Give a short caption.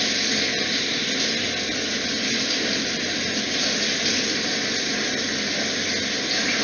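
Water running in a steady rush, starting and stopping abruptly.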